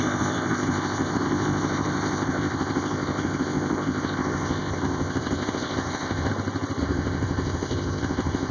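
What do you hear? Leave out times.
Small engine of a Suzuki 50 cc youth quad ATV running steadily at low speed, with a fast, even pulse.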